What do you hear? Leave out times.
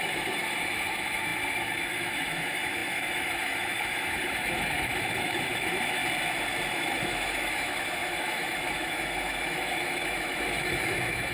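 Steady motor hum of a vessel heard underwater, with several steady tones held throughout and a rushing noise that swells now and then.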